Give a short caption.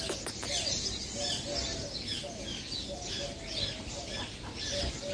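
Mixed birds chirping.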